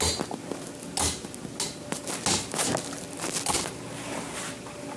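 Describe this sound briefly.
Two spinning Beyblade tops, Thermal Pisces and Lightning L-Drago, battling in a plastic stadium.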